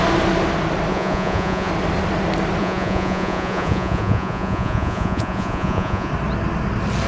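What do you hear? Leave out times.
Passing cruise ship's engines and machinery droning steadily: a low hum with a few steady tones above it.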